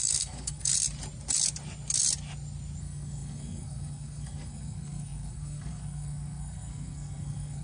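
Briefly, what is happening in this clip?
Hand tools working the 10 mm mounting bolt of an oil catch can bracket: scattered metallic clicks and knocks.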